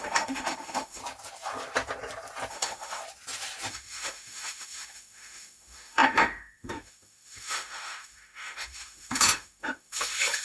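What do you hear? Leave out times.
Sponge scrubbing cups and a glass in a sink, in quick repeated rubbing strokes, with a few sharp knocks as the dishes are handled.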